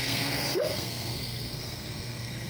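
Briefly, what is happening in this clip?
Small toy quadcopter's propellers whining steadily, swelling as it flies close and fading again.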